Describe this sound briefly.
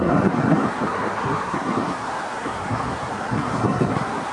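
Steady wind noise on the microphone, with indistinct voices in the background rising a few times.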